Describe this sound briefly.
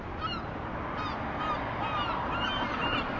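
An electric car driving past, with tyre and road noise swelling and fading away.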